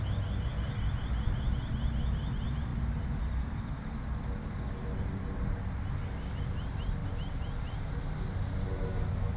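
Wind buffeting the microphone with a steady low rumble, while a rapid run of short high chirps repeats several times a second, dropping out in the middle and returning near the end.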